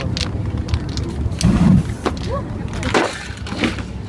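Knocks, clicks and scrapes of a street spray-paint artist handling his cans and painting board, with a short hiss near the middle. A single sharp knock about three seconds in is the loudest sound.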